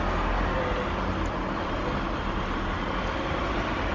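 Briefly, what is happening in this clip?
Steady low background rumble like distant traffic.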